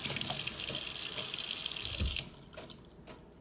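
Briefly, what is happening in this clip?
A tap running into a sink while hands are washed under the stream, the water splashing with many small ticks.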